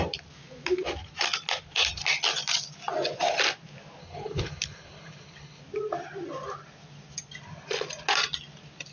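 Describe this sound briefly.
Plastic candy wrappers crinkling and crackling in hand in irregular bursts, with scissors snipping a packet open. A steady faint low hum runs underneath.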